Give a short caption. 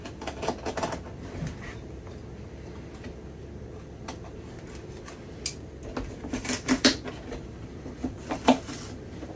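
Old leather half sole being cut and pried off a boot with a utility knife and cobbler's pincers.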